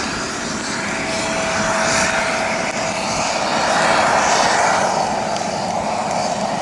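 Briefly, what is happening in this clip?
Boeing 777-300ER under tow by an aircraft tug: a steady whine over a constant rushing hiss.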